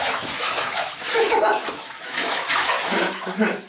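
A baby's hands slapping bathwater in a plastic infant bath seat: a rapid run of splashes, easing off shortly before the end.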